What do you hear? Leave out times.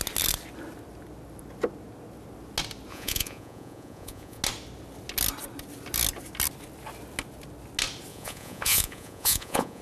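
Hand ratchet clicking as it loosens the 10 mm intake manifold bolts, in short irregular runs of sharp clicks with pauses between.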